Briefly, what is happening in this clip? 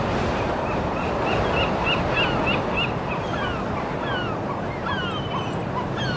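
Outdoor ambience: a steady rushing noise with birds calling.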